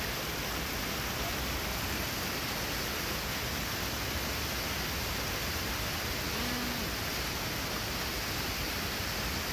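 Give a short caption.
Mountain waterfall cascading over boulders, a steady rushing roar of white water close to the microphone.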